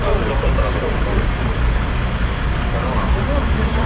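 Low, steady rumble of a city bus idling at the stop, with people talking indistinctly in the first second or so.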